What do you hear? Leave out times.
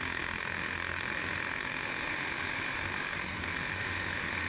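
Single-cylinder four-stroke clone racing-kart engine running hard, heard from on board, its pitch rising and falling in slow waves as the revs change.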